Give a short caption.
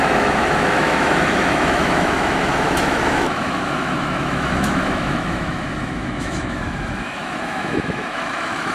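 Diesel engines of heavy road-building machines, a motor grader and a LiuGong single-drum road roller, running steadily as they work a dirt road bed.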